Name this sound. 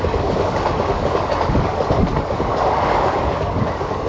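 passenger train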